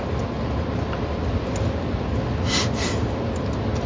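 Steady low hum inside a car cabin, with a Basenji dog sniffing sharply twice in quick succession about three seconds in.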